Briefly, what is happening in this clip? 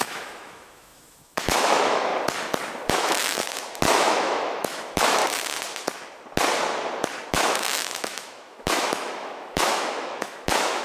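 Consumer firework battery (Nico Stardance with Zerleger breaks) firing shot after shot.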